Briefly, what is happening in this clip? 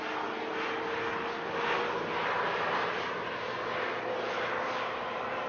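Road vehicle noise.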